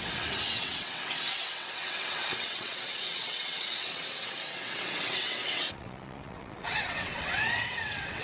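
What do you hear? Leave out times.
Power tools working metal in a series of cuts.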